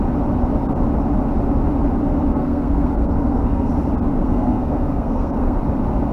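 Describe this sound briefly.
Car driving at steady speed on a paved road, heard from inside the cabin: a steady low rumble of tyres and engine.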